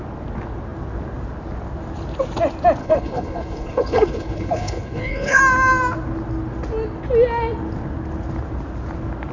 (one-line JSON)
{"title": "Anderlecht, Belgium - Verheydenstr walk5 gravel path leading to Jacque Brel metro", "date": "2016-10-15 15:27:00", "description": "This part of Verheydenstr has been made into a crunchy gravel path with lines of trees. A boy is frustrated by his dog refusing to give up the ball to throw again. Traffic gets louder nearer the Metro station.", "latitude": "50.85", "longitude": "4.32", "altitude": "37", "timezone": "Europe/Brussels"}